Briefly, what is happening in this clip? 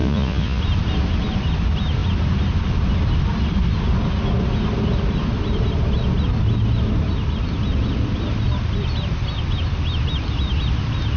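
Small birds chirping in quick, short notes over a steady low rumble of wind on the microphone.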